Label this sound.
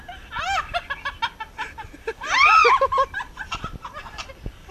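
laughter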